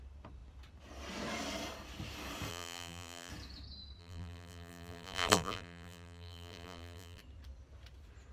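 Plywood rubbing and scraping on the bench for about three seconds as the parts are handled, then a single sharp knock about five and a half seconds in.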